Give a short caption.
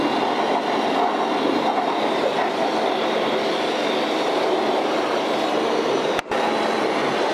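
Pressure washer running: a steady, loud hiss of the lance's water jet over the hum of the pump motor, blasting grime off a car's engine bay.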